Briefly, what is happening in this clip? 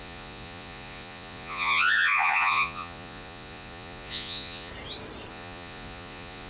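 Red panda calling.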